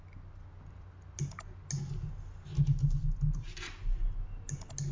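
Typing on a computer keyboard: scattered keystrokes and clicks, with a few dull low knocks about three seconds in.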